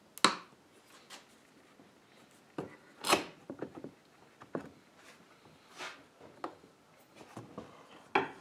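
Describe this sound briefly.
Woodworking clamps being handled and set: irregular sharp knocks and clicks of metal pipe clamps and a wooden handscrew clamp against wood.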